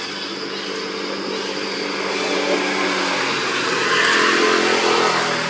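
A motor vehicle's engine passing by, growing louder to a peak about three and a half to four and a half seconds in and then fading.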